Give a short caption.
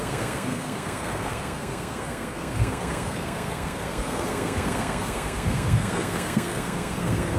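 Small sea waves breaking and washing up a sandy beach: a steady surf hiss, with a few short low thumps.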